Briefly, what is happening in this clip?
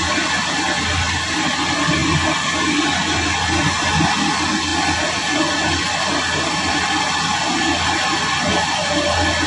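Handheld canister gas torch burning with a steady hiss while brazing a copper refrigerant pipe joint.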